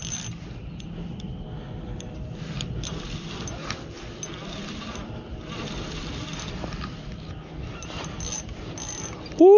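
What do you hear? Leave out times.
Okuma Ceymar 1000 spinning reel being cranked while a hooked bass is reeled in: quiet, steady winding with scattered small clicks.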